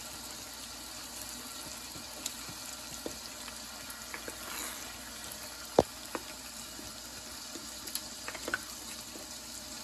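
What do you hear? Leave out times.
A spoon stirring a pot of moist yellow rice that is nearly done.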